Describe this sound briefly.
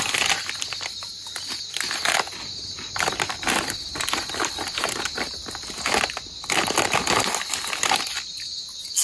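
Irregular crinkling and rustling handling noises, with scattered small clicks, over a steady high buzz of night insects.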